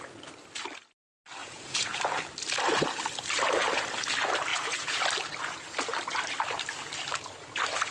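Shallow muddy swamp water splashing and sloshing irregularly, with many short splashes. The sound cuts out completely for a moment about a second in.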